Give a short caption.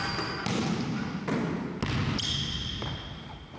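Basketballs bouncing on a hardwood gym floor, with sneaker squeaks and gym echo, in short segments of a workout.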